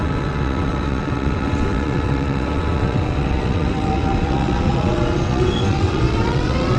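Class 72 AnsaldoBreda electric multiple unit starting off, its traction equipment giving a chord of steady electric tones over a rumble. About four seconds in, several whining tones begin rising in pitch as it gathers speed.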